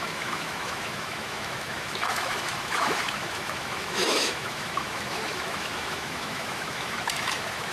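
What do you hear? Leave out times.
Shallow gravel-bed creek running steadily, with a few short, louder splashes from the water.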